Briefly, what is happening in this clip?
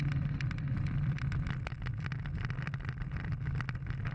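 Wind rushing over a bike-mounted camera's microphone and road-bike tyres rolling on rough asphalt: a steady low rumble with frequent small rattles and knocks from road vibration.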